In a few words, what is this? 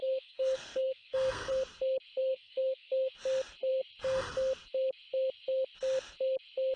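heart monitor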